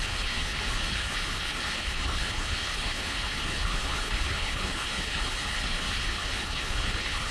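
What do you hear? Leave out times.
Waterfall and a shallow rocky creek rushing: a steady, even hiss of water with a low rumble underneath.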